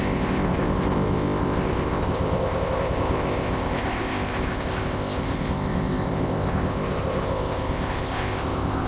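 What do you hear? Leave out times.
Yamaha YFZ450R quad's single-cylinder four-stroke engine running under way, its pitch climbing and dropping over and over as the rider accelerates, shifts and eases off.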